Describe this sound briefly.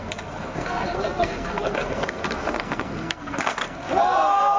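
Skateboards on tiled pavement: wheels rolling, tails popping and boards landing and clattering during flatground tricks, as a series of sharp clacks all through, with onlookers talking and shouting over them.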